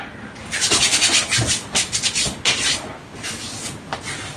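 A short click, then hands rubbing together and patting on the face and neck in quick soft strokes, skin on skin, as drops of eau de parfum are spread on. One sharper pat comes just past the middle, and the strokes grow fainter toward the end.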